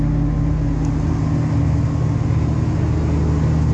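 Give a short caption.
Diesel passenger train's engine idling at the platform.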